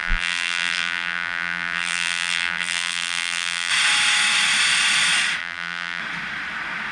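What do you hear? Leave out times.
Huina 1580 metal RC excavator's electric motors and gearboxes running as the arm and bucket move.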